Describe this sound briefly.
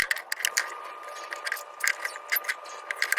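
Small wooden box and tools handled on a wooden workbench: scattered clicks, taps and scrapes.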